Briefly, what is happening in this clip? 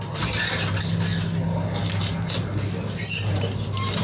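A knife scraping scales off a Nile tilapia on a wooden chopping block: irregular short scraping strokes and knocks, some sharper than others, over a low steady hum.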